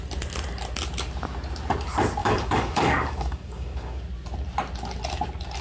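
Scissors snipping the plastic cable ties that hold a baby bouncer's frame together: several sharp snaps close together about one and a half to two and a half seconds in, among lighter clicks and rustling of plastic parts.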